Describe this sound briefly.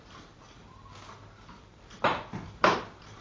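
Pry bar clanking and knocking against a steel crossmember as it is levered to break it loose from the welds that held it in: a handful of separate sharp metal knocks.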